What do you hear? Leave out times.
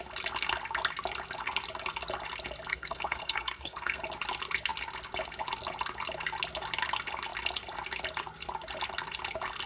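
A thin stream of tap water left running to keep the pipes from freezing, trickling steadily into a water-filled basin with a constant light splashing.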